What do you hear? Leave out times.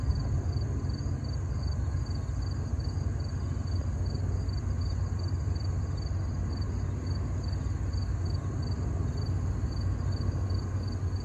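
Steady low rumble as a train approaches, with a faint, evenly pulsing high tone.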